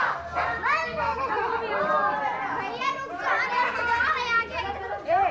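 Children's voices calling and shouting over one another, with some adult talk mixed in.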